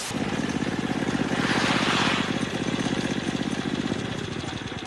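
A brief hiss of TV static, then a small motorbike engine buzzing steadily, growing louder for about two seconds and then slowly fading.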